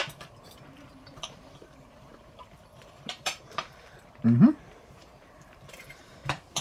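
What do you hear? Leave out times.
Metal cutlery clinking and scraping on a plate while eating, heard as scattered sharp clicks.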